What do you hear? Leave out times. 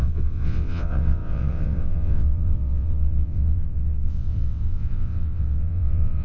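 Wind buffeting an action camera's microphone: a steady low rumble.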